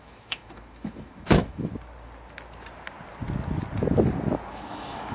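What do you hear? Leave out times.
A car door on a Porsche Cayenne being shut.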